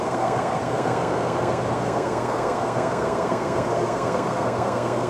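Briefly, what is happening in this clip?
A Fryer MC-45 vertical machining center running, with a steady, unbroken mechanical whir as its table traverses sideways along the X axis.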